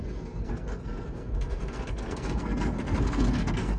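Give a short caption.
Automatic car wash heard from inside the cabin of a Hummer: spinning cloth brushes scrub and slap against the windows and body over a steady low drone of wash machinery and water.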